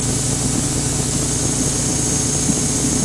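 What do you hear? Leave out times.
Steady hiss and low hum with a thin high whine, the noise floor of an old off-air TV recording.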